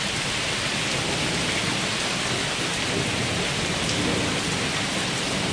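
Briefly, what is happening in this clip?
Steady rain falling through a thunderstorm.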